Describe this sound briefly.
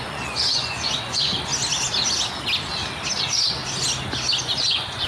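Many small birds chirping busily and continuously. Underneath is a faint steady low rumble from an Airbus A320 jet airliner passing high overhead.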